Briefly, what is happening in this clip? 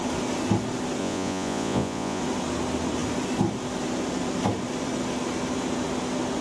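Hyundai Kia SKT-250MS CNC turning center running, with a steady hum and a strong steady tone while its tool turret moves through the work area.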